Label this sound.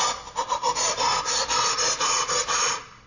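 hand rubbing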